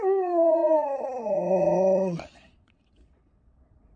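Alaskan malamute 'talking': one long, howl-like woo that falls in pitch and steps down partway through, lasting about two and a half seconds.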